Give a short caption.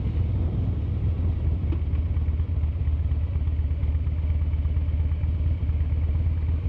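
Harley-Davidson V-twin engine running steadily while the motorcycle is ridden along the road.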